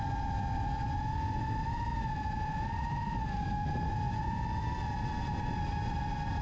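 FPV quadcopter's motors and propellers whining at a steady high pitch that wavers slightly up and down with throttle, over a low rumble.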